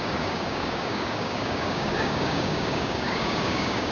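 Steady rush of ocean surf breaking and washing over the reef.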